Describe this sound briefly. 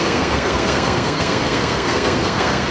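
A New York City Subway 7 train pulls out along the steel elevated structure.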